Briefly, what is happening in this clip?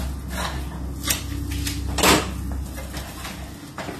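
A cooking utensil knocking and scraping against a skillet as scrambled eggs are stirred: scattered sharp clicks.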